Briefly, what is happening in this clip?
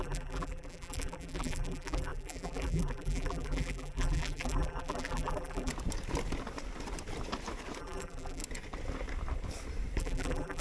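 Mountain bike rattling and knocking over a rocky trail, tyres crunching on loose stones, with wind rumbling on the microphone.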